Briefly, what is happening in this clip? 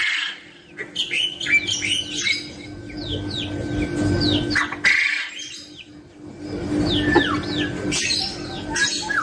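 Male quail calling over and over, mixed with the chirping of other small birds, with a few short lulls. A steady low hum runs underneath.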